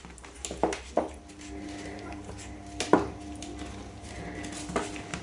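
A handful of short, sharp knocks and taps, the loudest about two and a half seconds in, over a faint steady hum that comes in after about a second and a half.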